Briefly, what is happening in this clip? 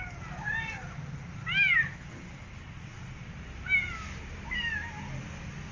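Ginger kitten meowing again and again.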